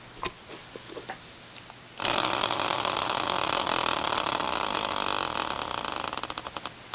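Tabletop prize wheel spun by hand, its pointer flapper ticking rapidly against the pegs. The clicks start suddenly about two seconds in, then spread out as the wheel slows, and stop shortly before the end. A few faint taps of handling come before the spin.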